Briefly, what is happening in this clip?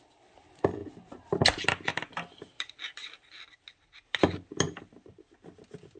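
Flathead screwdriver knocking the steel sleeves and rubber bushing out of a stock car shifter on a workbench: irregular metal knocks and clinks.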